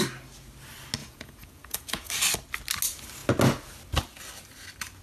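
Blu-ray packaging being handled: scattered clicks and rustles, with a louder knock about three and a half seconds in.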